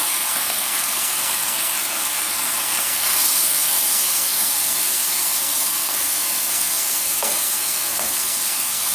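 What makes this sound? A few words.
sizzling chicken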